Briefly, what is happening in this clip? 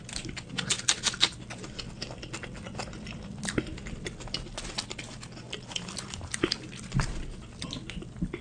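Close-miked mukbang eating: biting and chewing crisp, deep-fried dal kachori and raw onion, with crunching and wet mouth sounds coming in irregular clicks and crackles.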